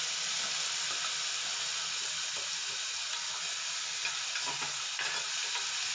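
Chopped tomatoes loudly sizzling in hot oil with fried onions in a pan on high flame, a steady hiss. In the second half, a few clicks of a stirring utensil against the pan.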